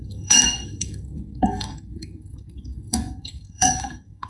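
Metal spoon clinking against a glass mixing bowl while stirring chicken in its marinade: five short ringing clinks at irregular intervals.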